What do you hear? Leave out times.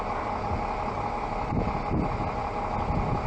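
Stadler Regio-Shuttle RS1 diesel railcar running in and drawing up alongside the platform, getting louder as it comes.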